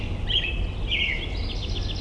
Oak Island, Sauvie Island OR, USA - Oregon White Oak Savanna, Sauvie Island
Dusk recording of an Oregon White Oak Stand on Sauvie Island. Recording at the edge of where a Roemer's fescue meadow meets a denser stand of oaks. Evening wind rustles oak leaves. Black-headed Grosbeak, Bewick's Wren sing, Woodpecker (Northern Flicker?) drums.
Recording using Jecklin Disk with Schoeps MK2 omni capsules into a Nagra Seven recorder.